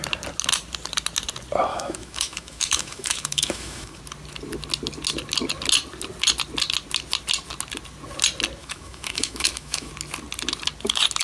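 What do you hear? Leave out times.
Lock pick and tension wrench raking and jiggling in the keyway of a Chateau C970 discus padlock: quick, irregular small metallic clicks and ticks as the pick works the pins.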